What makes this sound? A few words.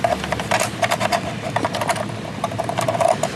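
screwdriver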